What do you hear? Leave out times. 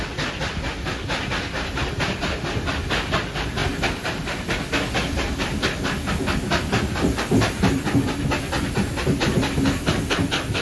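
Steam locomotive 3801, a NSW C38 class Pacific, working hard up a steep grade. Its exhaust beats come in a fast, even rhythm and are heard from a carriage further back in the train.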